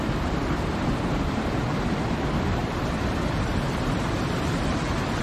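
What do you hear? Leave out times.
Small waterfall cascading into a pool: a steady rush of falling and churning water.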